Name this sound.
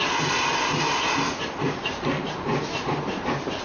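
steam locomotive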